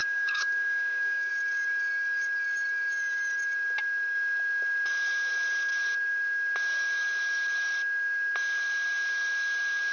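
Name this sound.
gas torch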